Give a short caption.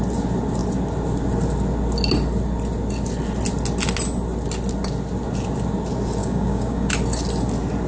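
Dried lavender sprigs rustling and snapping faintly as they are handled and pushed into a muslin tea bag.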